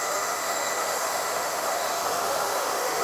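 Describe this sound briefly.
Festool TS 60 plunge track saw starting with a rising whine and cutting through an MDF board, while a Parkside PPWD 30 A1 workshop vacuum draws the dust off through a hose at the saw.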